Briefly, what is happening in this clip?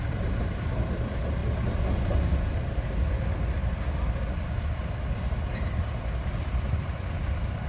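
GE 25-ton diesel switcher locomotive running with a steady low engine drone as it moves slowly onto a turntable.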